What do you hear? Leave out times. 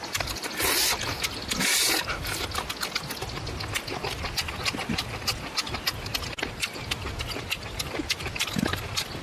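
Close-up eating sounds: chewing and lip-smacking on fried squid, a steady run of sharp wet clicks.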